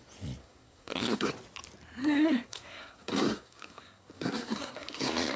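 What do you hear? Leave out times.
A dog licking and mouthing at a person's face right at the microphone: a series of short, wet smacking sounds, with a couple of brief voiced sounds in between.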